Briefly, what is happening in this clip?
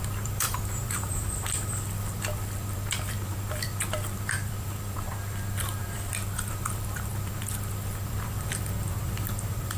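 Close-up mouth sounds of eating soft noodles: chewing with small wet clicks and smacks.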